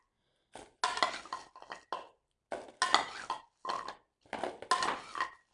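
Wrapped sweets clattering against bowls in about six short bursts, as handfuls are scooped from one bowl and tossed up into another.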